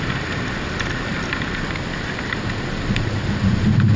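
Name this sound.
water lapping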